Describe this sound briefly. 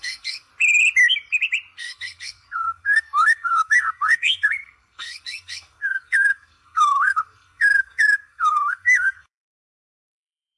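White-rumped shama singing.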